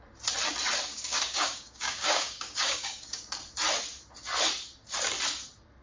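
Clear protective plastic film being pulled and peeled off a camper's aluminium skin, crinkling in a quick run of rustles about every half second.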